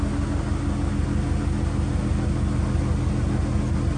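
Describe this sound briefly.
Subaru Impreza WRX STI (GDB) turbocharged flat-four engine idling steadily through an aftermarket Kakimoto muffler.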